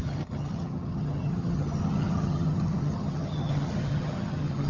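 A motor vehicle's engine running steadily, growing louder about one and a half seconds in, then easing slightly.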